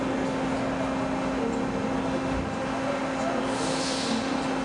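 Hydraulic power unit of a Pines AD 35 CNC tube bender running: a steady, even drone with a constant hum, and a brief hiss about three and a half seconds in.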